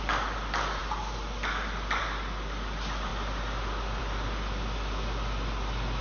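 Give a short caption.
Celluloid/plastic table tennis ball clicking off rackets and the table in several short rallies with pauses between points, each hit a sharp tick, some with a brief high ping. A steady low hum runs underneath.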